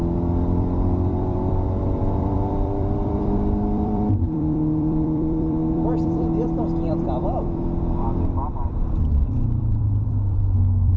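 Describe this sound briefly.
Mercedes C250 Coupé's turbocharged four-cylinder engine under hard track driving. The revs climb.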